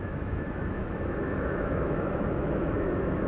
Smoking Area
Aéroport dOrly - Paris
Attente dans la zone fumeur avant le départ pour Berlin